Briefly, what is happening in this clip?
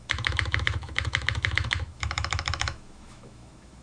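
Typing on a Bauer 2 65% custom mechanical keyboard fitted with lubed and filmed Gateron Box Ink V2 Black linear switches on a polycarbonate plate, with GMK keycaps: fast runs of keystrokes broken by short pauses.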